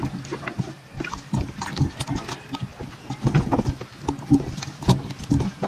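Hands squishing and rubbing a raw whole chicken in its marinade in a metal bowl: quiet, irregular wet squelches and soft slaps of raw skin.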